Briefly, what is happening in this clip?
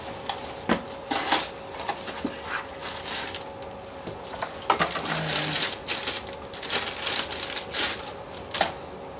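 Paper and plastic packaging rustling and crinkling as a mailer envelope is torn open and a bagged part is handled, in irregular bursts with a few sharp clicks, over a faint steady hum.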